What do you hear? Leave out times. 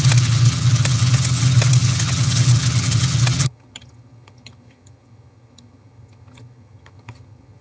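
Fried rice sizzling in a frying pan over a steady low hum.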